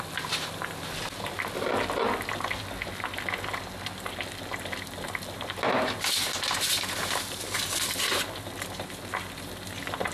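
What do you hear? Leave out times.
Broth simmering in an aluminium yukihira pan on a gas stove.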